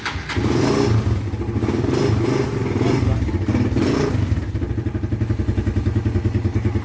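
Suzuki Raider 150 single-cylinder four-stroke motorcycle engine started on the electric starter. It cranks briefly, catches about half a second in, runs higher with a few surges, then settles into a steady idle. It starts normally, the kill switch having been set back to its run position.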